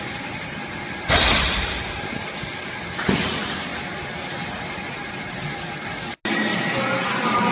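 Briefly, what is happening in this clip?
Blows landing in MMA sparring: a handful of sharp slaps and thuds of gloved punches and kicks.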